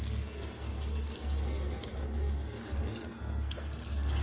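A steady low rumble, with faint ticks from a spinning reel being cranked as a hooked crappie is reeled in.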